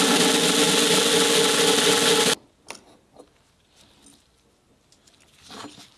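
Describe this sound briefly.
Belt grinder running with a small steel block pressed against the abrasive belt.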